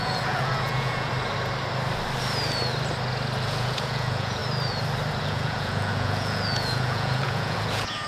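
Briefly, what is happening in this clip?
Countryside ambience of birds calling.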